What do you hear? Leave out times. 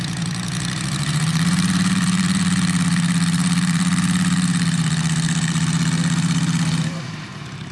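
Moki radial engine of a giant-scale RC F4U Corsair running, its pitch rising and falling with the throttle.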